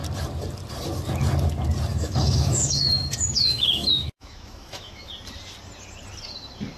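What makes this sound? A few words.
stirring pot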